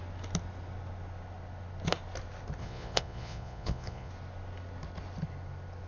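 Computer keyboard keys tapped one at a time, about seven sharp keystrokes and clicks spaced roughly half a second to a second apart, the loudest right at the start, over a steady low hum.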